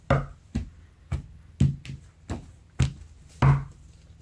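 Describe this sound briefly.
A tarot deck being shuffled by hand.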